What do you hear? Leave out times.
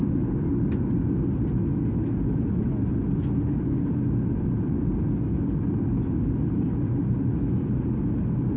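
Boeing 737-800 cabin noise in flight: a steady low rumble of the CFM56 engines and airflow.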